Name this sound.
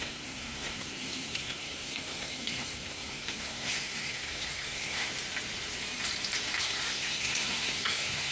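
frying food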